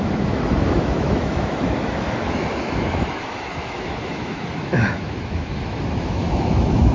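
Ocean surf washing onto a sandy shore, a steady wash of small breaking waves that swells again near the end, with wind gusting on the microphone. A brief high-pitched sound cuts through about five seconds in.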